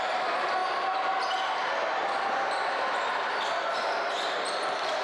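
Basketball game sound in a gym: the ball bouncing on the court, with voices from players and spectators throughout.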